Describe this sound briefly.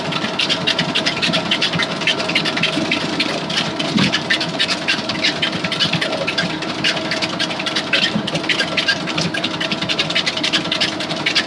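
A motorised treadmill runs with a steady hum while a Jack Russell terrier trots on the belt, its claws clicking and pattering rapidly.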